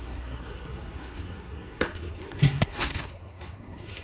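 Steel thali plate being handled, with a few knocks and clinks about two to three seconds in, over a low steady hum.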